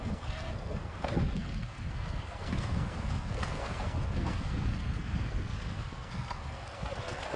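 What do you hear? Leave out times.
Wind buffeting the camera microphone in a steady low rumble, over sea water washing among shoreline rocks.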